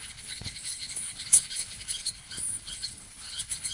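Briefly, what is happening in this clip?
Songbirds calling and singing: a scatter of short, high chirps and trills over a steady background hiss.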